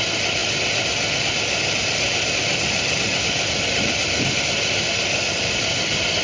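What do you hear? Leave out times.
Traxxas TRX-4 RC crawler's electric motor and gearbox whining steadily as it drives, heard from a camera mounted on the truck, over a steady hiss.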